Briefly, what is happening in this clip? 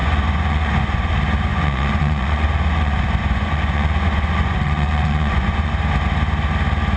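Piper PA-15 Vagabond's engine and propeller heard from inside the cabin, droning steadily at cruise power in flight with an even, deep hum.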